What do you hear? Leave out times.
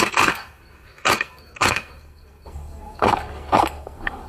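JG G36C airsoft electric rifle fired one shot at a time, each a sharp crack.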